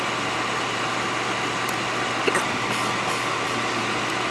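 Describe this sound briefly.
Steady electric fan whir with a low hum, running at an even level.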